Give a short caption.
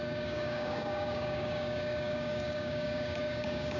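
Electric train standing at a station platform, its electrical equipment giving a steady hum of several fixed tones.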